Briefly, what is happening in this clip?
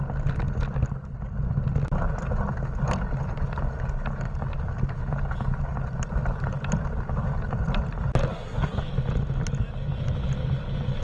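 Mountain bike riding heard through a mounted action camera: steady wind buffeting and tyre rumble, with frequent sharp rattles and clicks from the bike over bumps.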